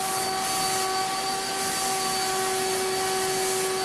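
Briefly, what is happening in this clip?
CAPSpray turbine HVLP sprayer running with a steady whine while a Titan Maxum II gun sprays shellac-based primer.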